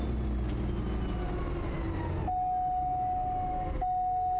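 Quest Kodiak's PT6A turboprop engine winding down after shutdown: a low rumble with a whine that slowly falls in pitch. A steady high tone joins about halfway through.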